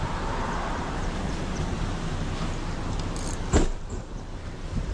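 Steady low road-traffic rumble, with a single sharp knock about four seconds in.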